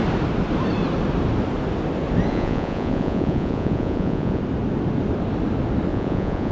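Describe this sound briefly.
Ocean surf breaking and washing up a sandy beach in slow surges that swell and ease, with wind rumbling on the microphone.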